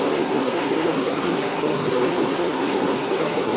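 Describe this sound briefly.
Steady mechanical hum, like a fan or blower.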